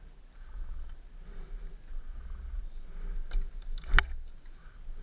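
Low rumble of wind buffeting a helmet-mounted camera, with scuffs and one sharp knock about four seconds in.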